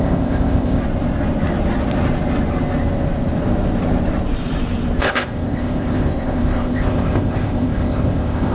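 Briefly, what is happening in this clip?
Front-engined bus's diesel engine running under way, heard from the front of the cabin, with steady road noise.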